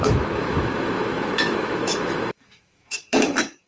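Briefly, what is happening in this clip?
A steel ladle stirring water into flour in an enamel bowl, clinking against the bowl a few times over a steady background hiss.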